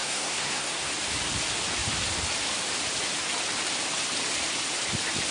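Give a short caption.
Heavy rain pouring down in a steady hiss.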